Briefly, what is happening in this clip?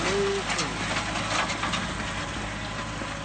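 Kioti 5310 compact tractor's diesel engine running steadily as it drags a box-blade grader over a gravel driveway.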